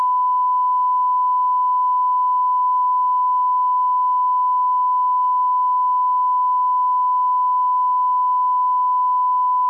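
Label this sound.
test tone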